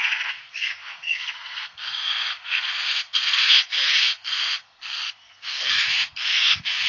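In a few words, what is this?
magpie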